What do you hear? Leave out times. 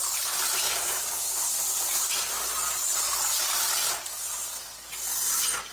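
Aurora HO-scale slot car running laps on a small oval track: its tiny electric motor and gears whir with a rasping, rattling edge.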